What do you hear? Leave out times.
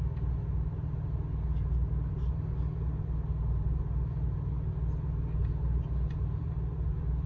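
Amtrak California Zephyr passenger train rolling along the track: a steady low rumble of the running train, with a few faint ticks.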